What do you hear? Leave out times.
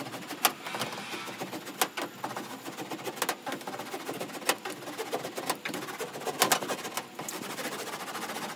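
Hand roller worked back and forth over an 80-mil Kilmat butyl sheet with a foil face, pressing it onto the sheet-steel wall panel of a Ford Transit: continuous scraping and crinkling of the foil with many small clicks and knocks against the panel.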